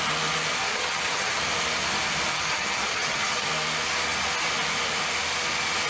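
Cordless Einhell Herocco SDS rotary hammer drilling into a solid concrete block in hammer mode: the motor running with the rapid, steady hammering of the bit into the concrete, loud and unbroken.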